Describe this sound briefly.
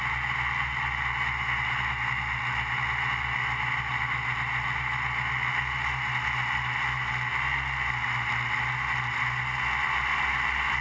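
MikroKopter Quad XL quadcopter's electric motors and propellers running steadily in a hover, heard from the camera on the airframe as a loud, constant buzz with a high whine.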